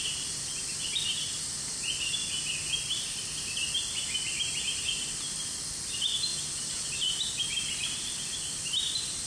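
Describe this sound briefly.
Tropical rainforest ambience: a steady high-pitched drone of insects.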